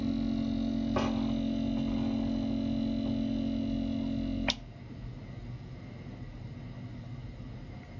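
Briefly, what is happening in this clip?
Small ultrasonic cleaner bath running, giving off a steady electrical hum.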